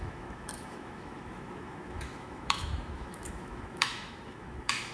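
Metal spoon scraping and clinking against a ceramic plate while scooping up food, with three sharp clinks in the second half.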